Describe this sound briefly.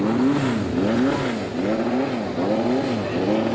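Formula SAE race car engine revving.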